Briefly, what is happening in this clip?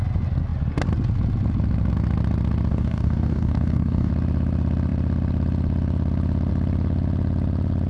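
Harley-Davidson Breakout's V-twin engine running at highway speed, a steady deep drone under rushing air.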